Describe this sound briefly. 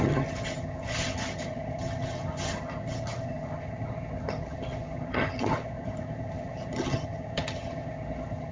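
Scattered clicks, knocks and clatter of kitchen food prep: containers, lids and utensils handled on a counter, with a few brief scuffling bursts. A steady hum runs underneath.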